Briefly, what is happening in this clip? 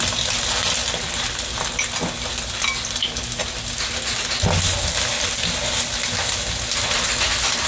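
Egg-dipped slices of Spam frying in oil in a nonstick pan, sizzling and crackling steadily. Tongs click against the pan now and then as the slices are turned.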